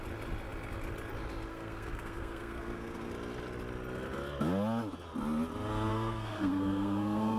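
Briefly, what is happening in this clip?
KTM 125 EXC two-stroke engine revving hard.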